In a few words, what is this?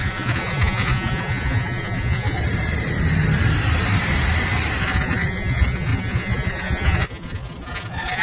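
spray can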